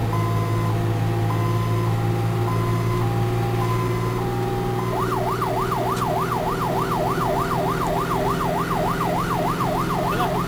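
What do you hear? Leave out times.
Fire engine's siren running through its modes: a slow rising and falling wail.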